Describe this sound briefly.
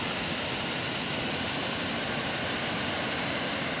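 Small waterfall pouring over a wide rock ledge into a shallow pool: a steady rushing of falling water.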